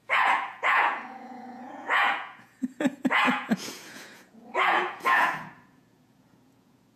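Miniature pinscher puppy barking at its own reflection: about six sharp, high barks in the first six seconds, with a low growl after the second bark.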